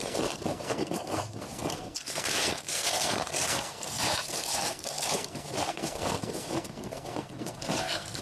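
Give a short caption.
Soft freezer frost being bitten and chewed close to the microphone: a dense, continuous run of crisp crunches and crackles.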